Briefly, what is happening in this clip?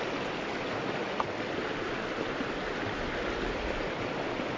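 Shallow mountain creek running over cobbles and small riffles: a steady rushing of water.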